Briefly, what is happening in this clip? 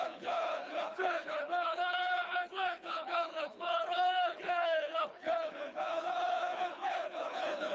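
A group of men chanting loudly together in unison in repeated, shouted phrases: a men's folk chant.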